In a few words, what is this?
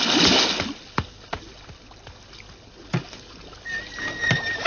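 water splashing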